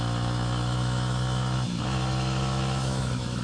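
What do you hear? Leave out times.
Motorcycle engine running under way on the move.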